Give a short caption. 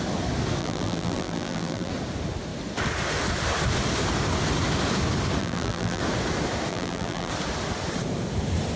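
Small ocean waves breaking and washing up a sandy beach, a steady rush of surf with wind rumbling on the microphone.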